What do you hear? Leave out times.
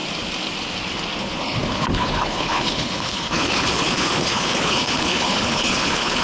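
Ground meat and diced potatoes sizzling in a skillet on a propane camp stove, a steady frying hiss.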